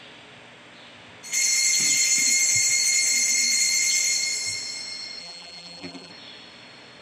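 A small metal altar bell rung about a second in, with a sudden bright high ringing that holds for about three seconds and then slowly fades away.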